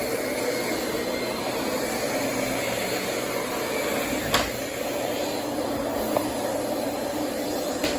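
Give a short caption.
Dyson DC25 bagless upright vacuum cleaner running steadily while it is pushed back and forth over a rug.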